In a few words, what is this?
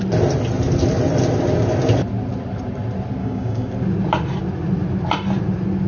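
water tap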